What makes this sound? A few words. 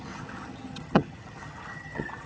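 bird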